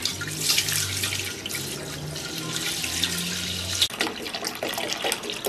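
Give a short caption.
Full-cream milk poured from cartons into a large non-stick pan, splashing steadily as the pan fills.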